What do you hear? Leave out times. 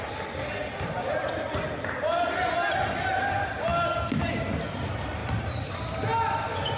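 A basketball bouncing repeatedly on a gym floor during play, under voices calling out around the court, with the echo of a large hall.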